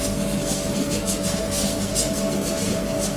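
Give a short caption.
Paintbrush stroking back and forth across paper.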